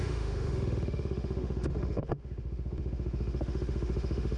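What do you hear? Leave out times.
Suzuki off-road motorcycle engine running at low revs with a pulsing exhaust note.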